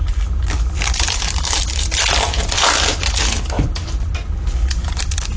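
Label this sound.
card pack wrapper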